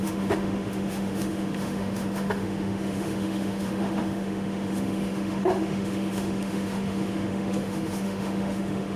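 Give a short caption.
Kitchen knife tapping now and then through thin egg omelette onto a plastic cutting board, with metal clinks from the spoon holding the omelette.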